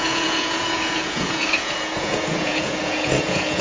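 Electric hand mixer running at a steady speed, its twin beaters working milk into crumbly butter-and-sugar cookie dough in a glass bowl.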